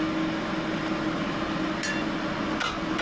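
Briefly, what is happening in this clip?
Steady mechanical hum of a kitchen exhaust fan with one constant tone throughout. A few sharp clinks cut through it.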